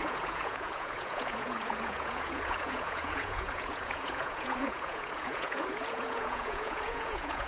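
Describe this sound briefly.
Shallow mountain river rushing steadily over stones and pebbles close by, with feet wading through the water.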